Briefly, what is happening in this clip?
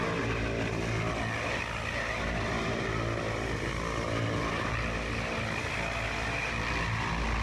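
Hot-water pressure washer spraying.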